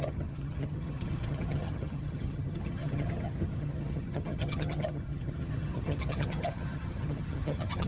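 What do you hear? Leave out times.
Inside a car driving through heavy rain and standing water: a steady low rumble of the car and its tyres in the water. Over it.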